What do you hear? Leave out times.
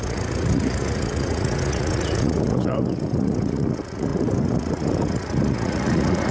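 Wind buffeting the microphone together with road and engine noise of a car driving along, the camera held out of its window.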